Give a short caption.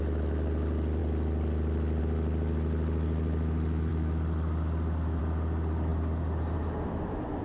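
Diesel engine of a Peterbilt 362 cabover semi, with road noise, heard from the load on its trailer.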